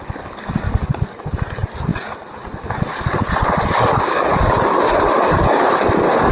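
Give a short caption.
Wind buffeting the microphone in uneven low thumps.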